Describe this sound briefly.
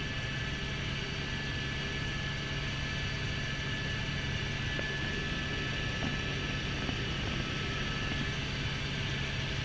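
Helicopter's turbine engine and rotors running steadily as heard inside the cockpit: a constant high whine over a low drone, through lift-off and forward flight.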